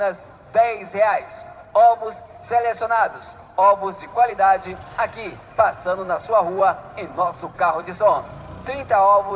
R. Anastácio, Cachoeira - BA, 44300-000, Brasil - Carro do ovo - egg car
Sábado de feira, carro do ovo parado no Beco da Morte.
Market place at Saturday, egg cart stopped at the Beco da Morte.